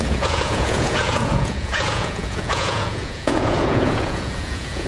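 Footsteps on a gritty concrete floor and the rustle of tactical gear from a person moving quickly close to the microphone. There is one sharp click about three and a half seconds in.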